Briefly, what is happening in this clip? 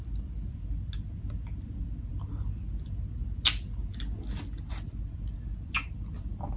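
Close-up chewing of soft golden kiwi fruit slices, with scattered sharp wet clicks, a few of them louder, over a steady low hum.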